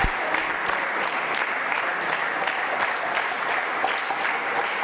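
Audience applauding steadily in a hall: many hands clapping at once in a dense, even patter.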